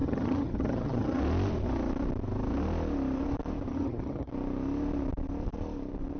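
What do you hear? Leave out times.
Husqvarna dirt bike's engine running loud and close, the revs rising and falling over and over as the rider works the throttle over rough, rocky ground. Knocks and rumble from the bike and the mount sound over the engine.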